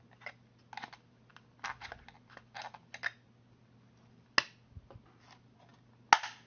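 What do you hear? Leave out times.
Hard 3D-printed plastic parts clicking and knocking together as a battery mount is pressed down into the slots of a small 3D-printed chassis and handled. The clicks are irregular and scattered.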